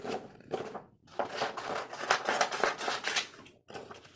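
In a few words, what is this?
scissors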